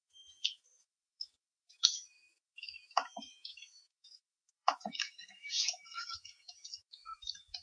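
Computer mouse clicks and keyboard key presses: scattered single sharp clicks, coming thicker in the second half as typing begins.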